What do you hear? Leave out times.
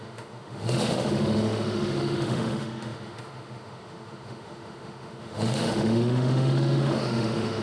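Dodge 360 V8 of a 1971 Dodge Charger idling and blipped through about half a dozen revs, heard close to the exhaust tailpipes. Each blip rises in pitch and falls back to a steady idle.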